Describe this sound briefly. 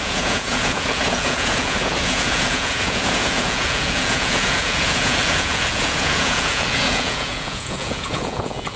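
Pakistan Railways express passenger coaches passing close by at speed: loud, continuous noise of steel wheels running on the rails.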